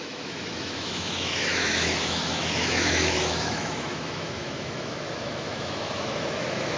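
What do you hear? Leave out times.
Road traffic: motorcycles and cars passing one after another, each pass swelling and fading.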